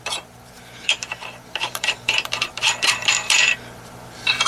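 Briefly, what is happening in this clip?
Steel tapered nuts, like 1/2-20 lug nuts, clicking and clinking as they are handled and spun by hand onto the studs of a high-steer arm on a Dana 60 steering knuckle: scattered runs of small metallic ticks, over a faint steady hum.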